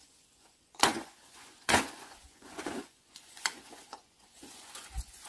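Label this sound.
plant rustling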